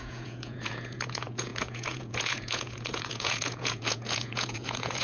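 Foil blind-bag wrapper crinkling and tearing as it is worked open by hand, in quick irregular crackles starting about half a second in.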